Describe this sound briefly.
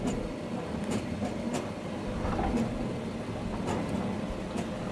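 Train running with no power on.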